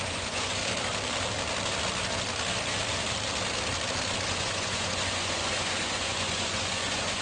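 A drag-racing vehicle's engine running steadily and loud, a low even drone under a wash of noise that neither rises nor falls.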